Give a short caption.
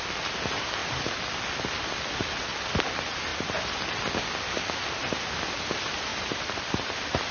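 Steady hiss with scattered faint crackles and clicks: the background noise of a 1938 film's optical soundtrack.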